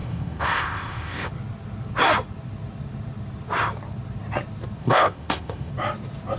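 A few short, sharp puffs of breath or snorts, the loudest about two seconds in, with softer breathy sounds between them.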